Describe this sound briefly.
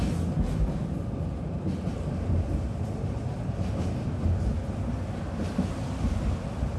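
Tram running along its track, heard from inside the passenger car: a steady low rumble of wheels and traction motors, with a few sharp clicks and knocks from the rails.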